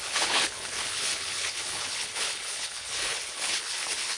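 Tissue paper and bubble-wrap packaging rustling and crinkling as it is handled and unwrapped by hand, a continuous crackly rustle.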